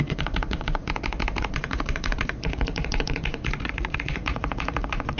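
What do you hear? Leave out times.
Typing on a KBD67 Lite 65% mechanical keyboard with a polycarbonate plate and lubed switches: quick runs of keystrokes with short pauses.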